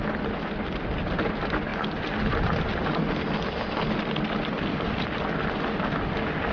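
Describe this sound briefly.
Mountain bike ridden over a rough trail: a steady rush of tyre and wind noise with frequent small clicks and rattles.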